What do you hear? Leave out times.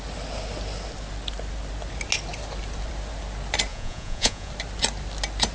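A cigarette lighter clicking as a cigarette is lit.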